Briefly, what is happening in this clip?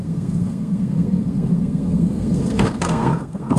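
Alpine coaster sled rolling down its steel track.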